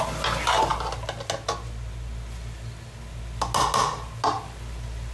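Metal slotted spatula scraping and stirring okra curry in an aluminium pot for about two seconds, then a few sharp knocks of the spatula against the pot about three and a half seconds in.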